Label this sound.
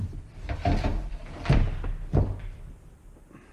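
workbench handling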